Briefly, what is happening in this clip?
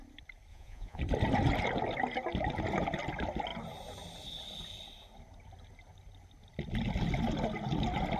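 Scuba diver breathing through a regulator underwater.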